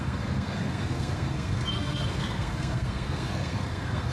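Steady low rumble of street traffic, with a faint brief high double tone about two seconds in.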